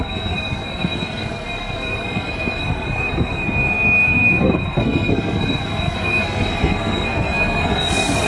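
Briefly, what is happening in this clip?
WDG-4D and WDG-4 diesel-electric locomotives.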